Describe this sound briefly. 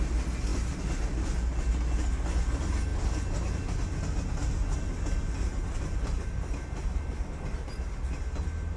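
Freight train of tank cars and boxcars rolling past: a steady low rumble, with the wheels clicking over the rail joints.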